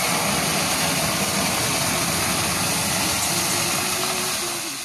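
Loud sizzling hiss as boiled red lentil dal is poured into a hot aluminium kadai of oil and fried jute leaves, easing off slightly near the end.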